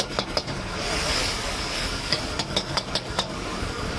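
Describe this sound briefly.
A metal ladle clinks and scrapes against a steel wok as a cook stirs chilli sauce.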